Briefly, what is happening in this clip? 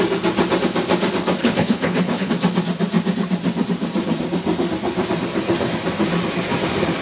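Narrow-gauge steam locomotive working a mixed train.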